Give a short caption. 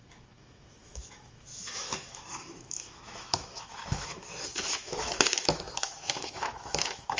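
Pages of a large paperback colouring book being opened and turned by hand.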